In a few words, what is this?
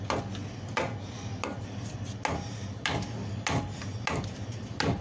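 hammer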